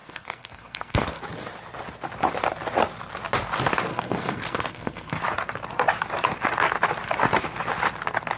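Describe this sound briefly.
Clear plastic wrapping crinkling and tearing as a trading-card pack is torn open by hand, a dense run of irregular crackles and snaps.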